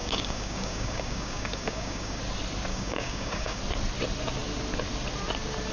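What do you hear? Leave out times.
Close-up chewing and mouth sounds of a person eating curry rice by hand, with scattered small clicks and smacks.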